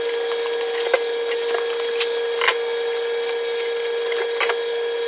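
A few sharp, light clicks and taps of tools or material being handled, the loudest about halfway through, over a steady faint hum.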